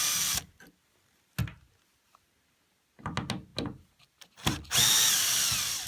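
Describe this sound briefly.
Power drill backing screws out of a door's hinge plates and jamb, in several separate runs of the motor.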